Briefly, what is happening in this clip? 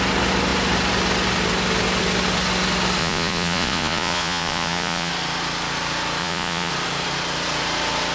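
ELIET Snowbob 9018T snow blower's engine running steadily as it clears and throws snow.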